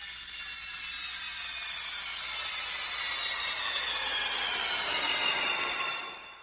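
A ringing, many-toned sound added to the soundtrack, its pitches all sliding slowly downward together before it fades out about five and a half seconds in.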